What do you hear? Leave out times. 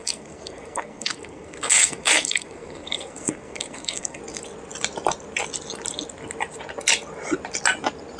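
Close-miked eating.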